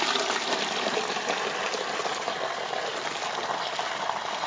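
Water gushing in a steady stream into a plastic bucket of fermented nettle infusion, churning it to froth as the bucket fills: the infusion being diluted with water for liquid green fertiliser.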